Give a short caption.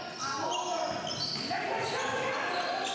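Game sound from a basketball game in a gymnasium: a basketball bouncing on the hardwood court amid overlapping players' and spectators' voices, with the hall's reverberation.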